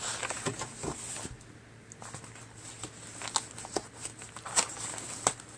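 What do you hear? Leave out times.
Paper pages and card inserts of a coil-bound journal being turned and handled: irregular soft rustles and crinkles with a few sharper flaps, quiet in between.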